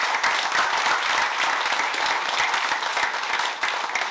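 A roomful of wedding guests applauding: dense, steady clapping from many hands.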